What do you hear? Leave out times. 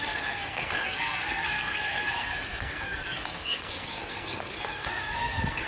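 Outdoor ambience of small birds chirping over and over in quick, high notes.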